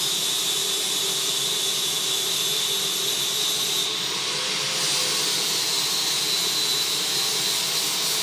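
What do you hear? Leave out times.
Angle grinder with a flap disc grinding steel: a steady high whine over a hiss of grinding, dipping briefly several times as the disc is pressed to the work.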